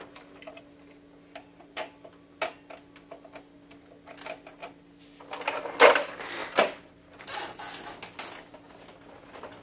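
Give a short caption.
Plastic and metal parts of an HP M601 laser printer being handled: irregular clicks, knocks and rattles as rollers are fitted.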